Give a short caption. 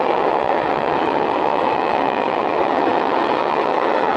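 Freight train passing close by.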